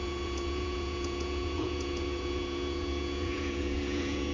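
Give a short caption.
A 3D printer running: a steady hum made of several held tones, with a couple of faint ticks.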